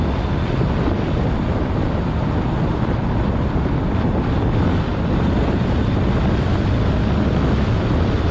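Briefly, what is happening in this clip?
Porsche lapping a racetrack at speed, heard from a low-mounted action camera: steady wind buffeting the microphone and road roar, with the engine note faint beneath.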